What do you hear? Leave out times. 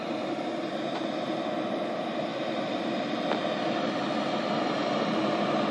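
1994 Simon-Duplex/Saulsbury heavy rescue truck's diesel engine running as the truck drives up, growing steadily louder as it approaches.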